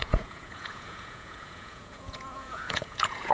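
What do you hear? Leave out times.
Sea water heard through a waterproof action camera's housing.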